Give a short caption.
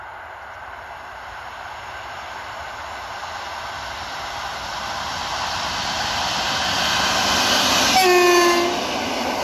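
Electric multiple-unit passenger train approaching and passing at speed.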